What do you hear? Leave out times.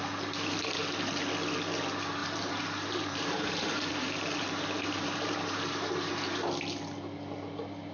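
Bathroom tap running into a sink while a face is washed by hand, with irregular splashes of water.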